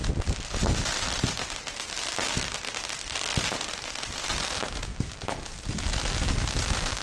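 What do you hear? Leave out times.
Lidu Crackling Cross, a 25-shot 24 mm firework battery (cake), firing.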